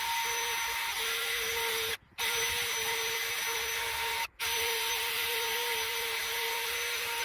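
Cordless drill spinning a wire brush against the rusty face of a car's rear wheel hub: a steady motor whine with a scratchy hiss of wire on metal. It stops briefly twice and cuts off near the end.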